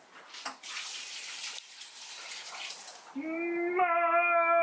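Diluted nettle manure pouring from a plastic watering can onto the soil around plants, a steady splashing rush. About three seconds in, the pouring gives way to a loud held note at one steady pitch that stops abruptly.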